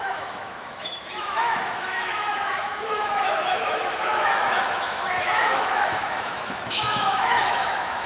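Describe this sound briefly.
A basketball bouncing on a hardwood gym floor during live play, under a continuous mix of players' and crowd voices in the hall.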